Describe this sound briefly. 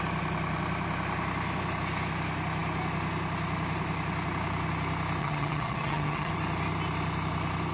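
Swaraj 744 FE tractor's three-cylinder diesel engine running steadily while the attached backhoe arm is worked.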